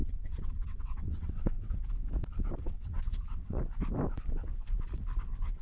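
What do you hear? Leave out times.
Labrador retriever panting hard while on the move, heard close up from a camera strapped to its harness, with a constant low rumble and scattered rustling clicks.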